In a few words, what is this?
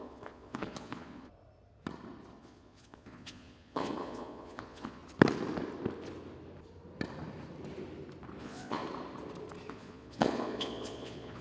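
tennis ball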